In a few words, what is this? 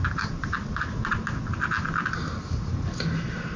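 hand tools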